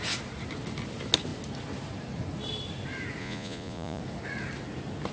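A bird calling, a few short calls about three and four and a half seconds in. A sharp click about a second in is the loudest sound.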